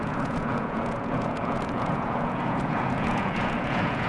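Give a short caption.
Steam locomotive at work, a steady rush of exhaust and running noise that slowly grows louder, with the faint surface crackle of a vinyl record.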